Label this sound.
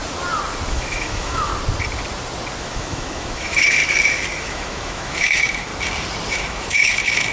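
bell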